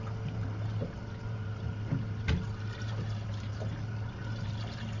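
Water lapping and splashing against a boat's hull under a steady low hum. A single sharp knock comes about two and a half seconds in.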